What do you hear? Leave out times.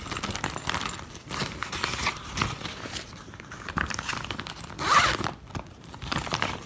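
Paper peso banknotes being handled and slipped into a clear plastic zip pouch of a cash binder: paper and plastic crinkling and rustling in short bursts.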